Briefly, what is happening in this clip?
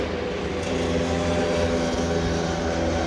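Motorcycle engine running while riding, over a steady rush of wind and road noise.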